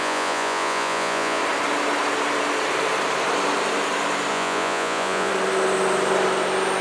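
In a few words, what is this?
diesel railcar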